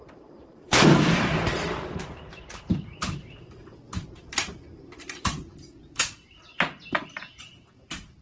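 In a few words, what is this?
gunshot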